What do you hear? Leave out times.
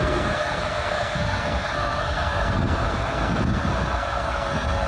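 Aerial cable car ride: a steady rush of air and running machinery with a faint held whine, and wind rumbling on the microphone.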